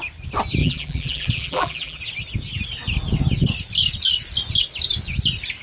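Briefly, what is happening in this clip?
A brood of about 27 Gigante Negro chicks peeping without pause: a dense chorus of short, high, falling cheeps. A few brief low sounds come in underneath.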